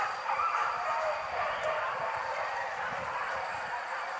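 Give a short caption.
Hunting dogs barking and yelping at a distance during a wild-boar chase.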